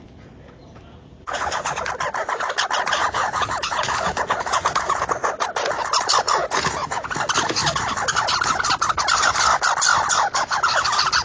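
American red squirrel chattering, a long, very rapid rattling call that starts suddenly about one and a half seconds in and runs on without a break. This rattle is the species' territorial call.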